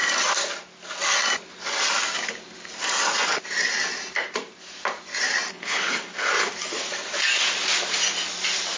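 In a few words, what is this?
power tools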